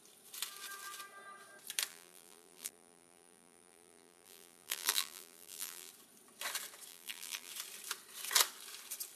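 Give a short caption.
Plastic cling film crinkling and crackling as it is pulled and pressed tightly around a sandwich by hand.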